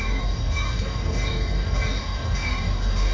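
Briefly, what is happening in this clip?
EMD GP30 diesel locomotive's 16-cylinder two-stroke engine running as the locomotive rolls slowly in, with its bell ringing steadily.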